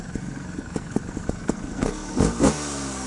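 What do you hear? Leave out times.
Trials motorcycle engine running at low, steady revs as the bike is ridden slowly over the trail.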